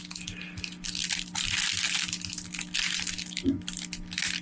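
Clear plastic shrink wrap crinkling and tearing in irregular bursts as fingers peel it off a sealed deck of cards.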